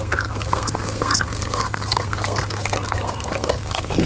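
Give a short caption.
A large dog chewing raw meat, with a run of wet crunches and clicks.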